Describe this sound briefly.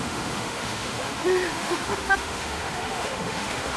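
Shallow river water rushing steadily over a rocky riffle, heard close to the surface. A few short, high, wavering voice calls sound over it.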